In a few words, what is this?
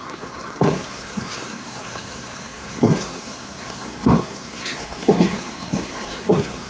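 simmering curry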